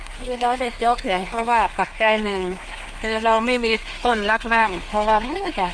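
A person talking over the faint, steady splash of water pouring from a solar pump's outlet pipe into a rice paddy.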